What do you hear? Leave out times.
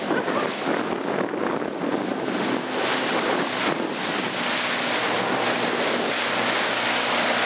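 Strong wind buffeting the microphone over the rush and splash of choppy water alongside a moving boat.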